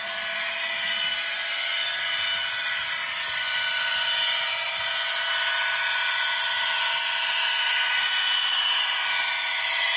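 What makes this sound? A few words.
model locomotive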